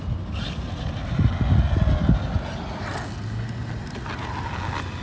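Traxxas Maxx electric RC monster truck running, its brushless motor whine dipping and rising in pitch, with a few low thumps around two seconds in.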